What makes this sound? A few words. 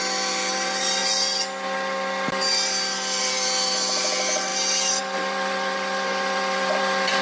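mortiser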